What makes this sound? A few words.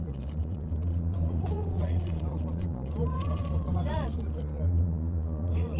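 car interior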